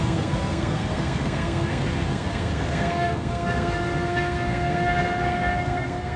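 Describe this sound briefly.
Tesla Model S Plaid's tri-motor electric drive whining at triple-digit speed over heavy wind and road noise inside the cabin. Several steady whine tones hold as the car runs at well over 100 mph.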